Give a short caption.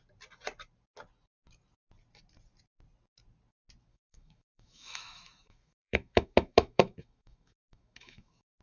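Trading cards being handled.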